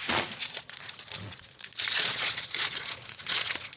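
Foil wrapper of a Topps Chrome baseball card pack crinkling and tearing open in the hands, in a few short bursts.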